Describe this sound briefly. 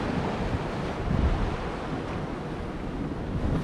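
Sea waves breaking and washing over shoreline rocks, with wind buffeting the microphone.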